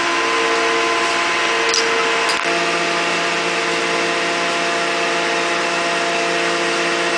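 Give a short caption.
Tinius Olsen universal testing machine running with a steady hum and a regularly pulsing tone as it pulls a necked metal test bar in tension.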